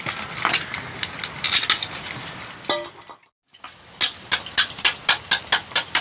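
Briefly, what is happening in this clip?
Beaten eggs frying in oil in a small steel pot over a wood fire, a steady sizzle with many sharp clicks and ticks.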